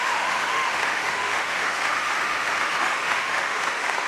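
Audience applause, dense and steady, with a thin wavering whistle running through it.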